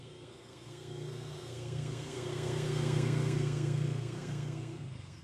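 A motor vehicle engine passing by: it grows louder over about two seconds, peaks in the middle, and fades away near the end.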